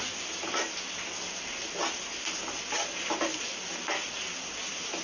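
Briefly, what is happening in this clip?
Chopped onions, green chillies and ginger-garlic paste sizzling in hot oil in a nonstick kadai, with a spoon stirring and scraping against the pan in irregular strokes.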